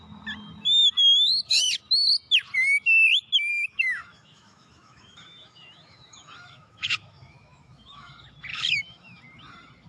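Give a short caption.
Oriental magpie-robin (kacer) singing.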